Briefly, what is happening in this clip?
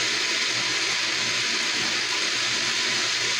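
Diced potatoes and carrots sizzling steadily in a hot oiled wok as oyster sauce is poured over them.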